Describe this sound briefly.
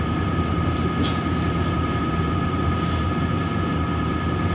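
A steady mechanical drone with a constant high whine, like a running fan or appliance, with a few faint clicks.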